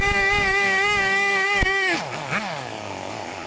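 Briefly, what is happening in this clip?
Two-stroke chainsaw running at full throttle, ripping lengthwise along a log to saw off planks.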